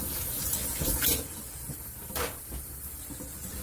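Kitchen faucet running into a stainless steel sink while the lid of a coffee press is rinsed by hand under the stream. Two short knocks sound, about a second in and again about two and a half seconds in.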